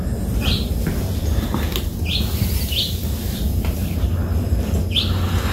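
A bird chirping: four short, high calls, each falling in pitch, spaced a second or two apart, over a low steady hum.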